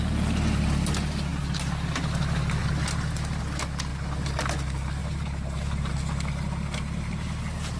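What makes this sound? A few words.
car engine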